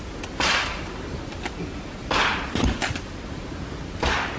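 Four hard smacking blows as someone swings with full force and strikes something, two of them in quick succession midway, each hit followed by a brief rushing fade.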